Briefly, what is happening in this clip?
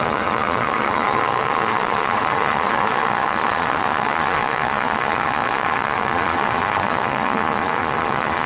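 Mack fire engine running under way, heard from aboard as a steady loud mix of engine and road noise.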